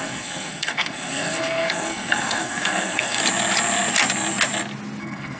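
Bang & Olufsen Beocord VX5000 VHS recorder's tape transport running with a cassette loaded: a steady high whine with scattered light mechanical clicks, and a sharp clack a little after three and a half seconds in. The running stops about four and a half seconds in.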